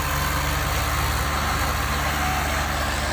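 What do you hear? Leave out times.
Two Mahindra 575 DI tractors' diesel engines running under heavy load, one tractor towing the other as they haul a loaded paddy trailer through deep mud.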